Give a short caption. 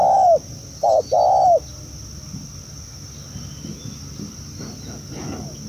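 A dove cooing.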